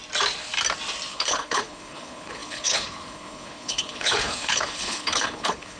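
Irregular mechanical clicks and knocks, about one or two a second and unevenly spaced, over a faint steady hum, like machinery ratcheting and clanking.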